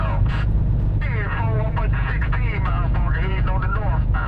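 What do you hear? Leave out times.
Steady low drone of a Kenworth semi truck's engine and road noise, heard inside the cab while driving. Voices talk over it at intervals.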